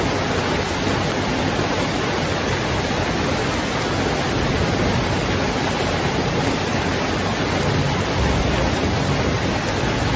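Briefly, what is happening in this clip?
Heavy rain pouring down steadily: a dense, even hiss that holds without a break.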